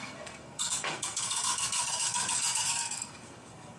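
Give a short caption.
Metal kitchen utensils clattering and rattling in a drawer as it is rummaged through.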